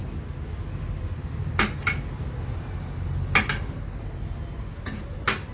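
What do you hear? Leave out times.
A metal spoon clinking and scraping against a brass pot as chicken pieces are stirred.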